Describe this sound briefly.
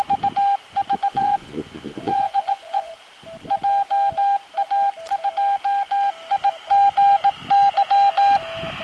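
2.4 GHz amateur radio beacon heard through a transceiver's speaker: a single steady tone keyed on and off in Morse-code dots and dashes.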